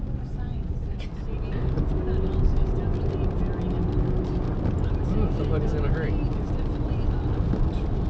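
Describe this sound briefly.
Car cabin noise while driving at road speed: steady tyre and engine noise.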